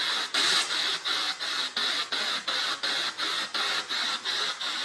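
P-SB7 spirit box radio scanning rapidly through FM stations: choppy bursts of static about five times a second, with one louder snatch of radio noise about half a second in.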